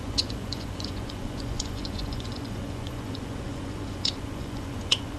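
Plastic speedcube pieces clicking in the hands as caps are pressed and snapped onto them: scattered light clicks, a quick run of small clicks about two seconds in, and a sharper snap just after five seconds.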